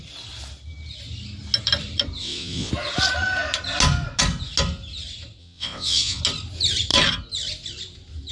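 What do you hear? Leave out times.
Open-end wrench clinking and knocking against the axle-shaft flange nuts on a truck's rear hub as they are loosened: a series of irregular sharp metallic clicks.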